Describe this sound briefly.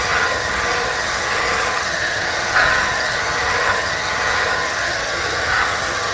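Corded electric dog-grooming clippers running with a steady buzz while shaving a dog's coat.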